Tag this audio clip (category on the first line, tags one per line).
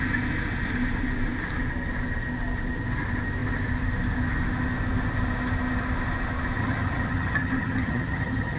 Soundscapes > Nature
alice-holt-forest
artistic-intervention
Dendrophone
field-recording
modified-soundscape
natural-soundscape
phenological-recording
raspberry-pi
sound-installation
soundscape
weather-data